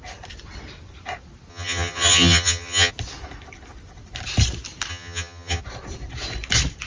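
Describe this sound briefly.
Paper and craft tools being handled on a tabletop: scattered faint rustles and sharp clicks.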